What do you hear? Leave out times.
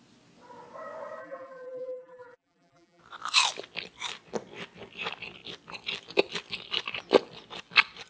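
Crispy fried potato balls being bitten and chewed.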